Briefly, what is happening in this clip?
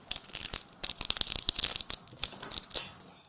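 Foil wrapper of a Magic: The Gathering Lord of the Rings collector booster pack being torn open and crinkled by hand.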